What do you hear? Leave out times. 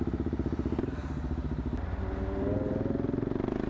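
KTM 690 Duke's single-cylinder engine running through an Akrapovič exhaust while riding in town traffic, its revs rising and falling several times.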